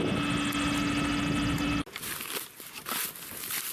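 A CLAAS Jaguar forage harvester runs under load with a steady drone and a fixed hum. It cuts off abruptly about two seconds in, giving way to footsteps crunching through loose dry straw.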